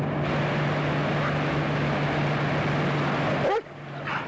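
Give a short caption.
Loud, steady rushing noise, like river water or wind on the microphone, broken several times by sharp dog barks. After each bark the overall level drops suddenly and creeps back up.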